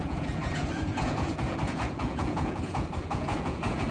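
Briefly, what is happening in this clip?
Công nông farm truck's single-cylinder diesel engine running with a rapid low beat as the truck drives off, growing slowly fainter.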